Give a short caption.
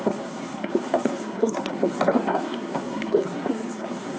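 Dry-erase marker writing on a whiteboard: a run of short, faint pen strokes.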